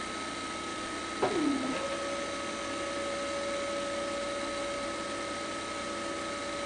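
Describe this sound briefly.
Small DC motor of a toy borewell drilling rig running steadily with a constant high whine as it spins the drill rod.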